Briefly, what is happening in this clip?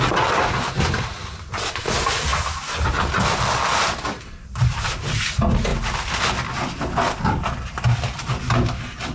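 New trunk mat being spread, slid and pressed flat by hand over the trunk floor.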